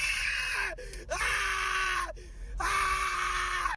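A person screaming three times in a row, each scream held for about a second with short breaks between, the last one cut off suddenly.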